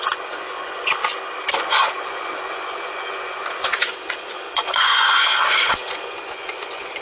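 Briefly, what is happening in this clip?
Kitchen handling sounds: scattered clicks and knocks of metal tongs and utensils.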